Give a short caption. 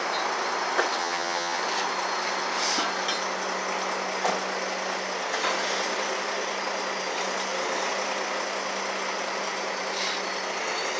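Heavy-duty tow truck running steadily while its underlift boom is worked.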